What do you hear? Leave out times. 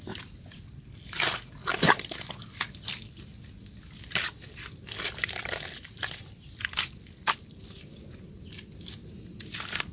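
Wet mud being dug, pried and scraped with a long-handled spade: irregular strokes.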